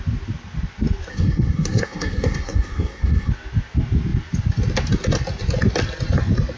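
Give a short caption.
Typing on a computer keyboard: a quick, irregular run of keystrokes with brief pauses between bursts.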